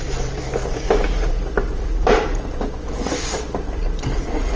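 Short plastic clicks and light knocks as a power cord is handled and pushed into the socket on the back of a computer monitor, the loudest click about two seconds in, with a brief rustle just after.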